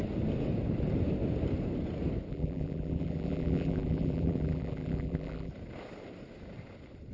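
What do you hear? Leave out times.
Wind buffeting the skier's camera microphone during a fast run down a groomed ski slope: a low, noisy rumble.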